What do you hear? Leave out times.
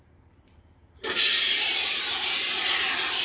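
Aerosol can of Loctite Tite Foam insulating foam sealant spraying foam into a mask.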